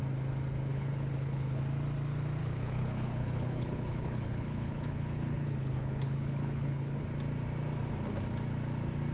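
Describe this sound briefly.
ATV engine running steadily as it rides along a sand and dirt trail.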